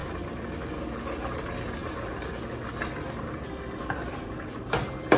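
Chicken noodle soup bubbling steadily in a stainless steel pot, with a few knocks of the stirring spoon against the pot, two of them near the end.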